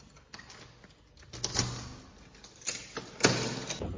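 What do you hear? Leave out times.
Door handle and lock clicking and knocking as a door is worked open.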